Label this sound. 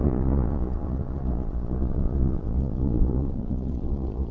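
thunder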